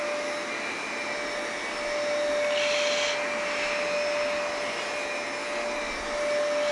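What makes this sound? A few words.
vacuum cleaner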